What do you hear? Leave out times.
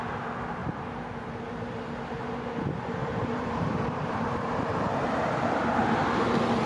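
Road traffic.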